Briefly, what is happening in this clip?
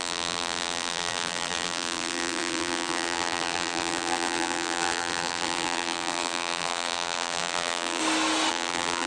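Nilfisk CFM S2B industrial wet/dry vacuum running, its floor nozzle drawn across a concrete floor with a steady rushing suction. A low steady hum under it cuts in and out several times.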